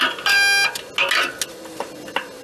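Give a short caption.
Handheld resistance spot welder firing on steel body seams.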